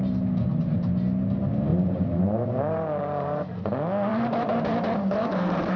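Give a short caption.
Drift cars running together, their engines revving hard and falling back over and over as they slide, with tyres squealing through much of the run.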